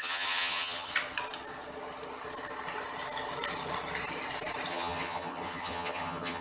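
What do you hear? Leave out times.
Egg-and-semolina batter sizzling as it is spooned into hot oil in a nonstick frying pan over low heat: a steady frying hiss, loudest as the batter first hits the oil. A few sharp clicks of the metal spoon and the spatula against the pan cut through it.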